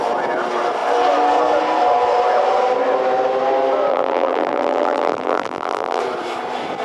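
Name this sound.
race car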